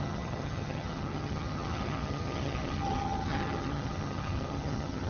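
Steady outdoor background noise, an even hiss. A low steady hum stops abruptly about a second in, and a brief faint tone sounds near the middle.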